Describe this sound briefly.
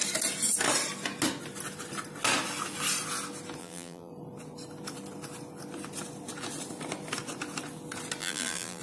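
A plastic drill-bit case being opened and handled, with high-speed steel twist drill bits clicking and scraping against their plastic holder: a scattered series of sharp clicks and taps.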